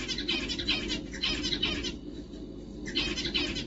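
Pet birds chirping and chattering in a quick run of short, high calls, with a brief lull about two seconds in.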